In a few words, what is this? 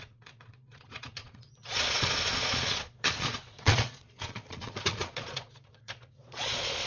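electric screwdriver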